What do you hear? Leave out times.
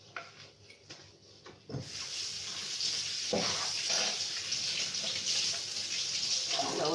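Kitchen tap running into a sink while dishes are washed by hand, with clinks and knocks of crockery and utensils.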